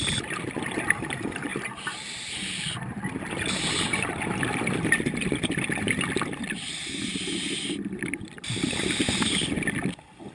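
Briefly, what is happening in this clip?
Scuba diver breathing through a regulator, recorded underwater: repeated bursts of exhaled bubbles gurgling out, with hissing inhalations in between.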